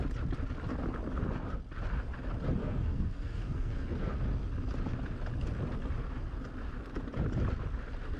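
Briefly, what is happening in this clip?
Enduro motorcycle engine being ridden hard along a trail, revving up and easing off with the throttle.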